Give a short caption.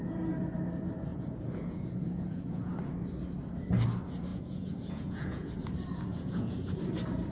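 Crayon rubbed back and forth over paper, a faint scratchy colouring sound, over a steady low hum.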